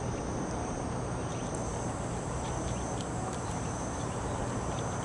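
Steady high-pitched insect chirring over a low hum, with a few faint light ticks from the paper-and-tape dart being handled.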